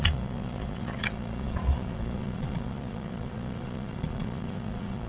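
Computer mouse and keyboard clicks: a few single clicks, then two quick pairs of clicks, over a steady faint high whine and low hum.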